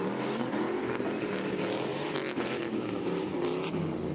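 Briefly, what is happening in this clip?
Two drift cars sliding in tandem, one of them a Nissan S13 with a turbocharged LS V8, their engine notes constantly rising and falling as the throttle is worked, over a hiss of tyre spray.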